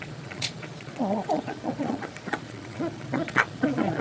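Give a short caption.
Domestic hens clucking quietly in short wavering runs while feeding, with scattered sharp ticks of beaks pecking grain from a feeder tray.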